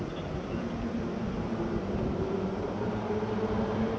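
Rescue boat's outboard motor running steadily, its drone rising gently in pitch.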